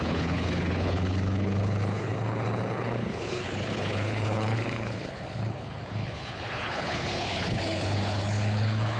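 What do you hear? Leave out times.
Scania V8 diesel truck engine running with a deep, steady drone.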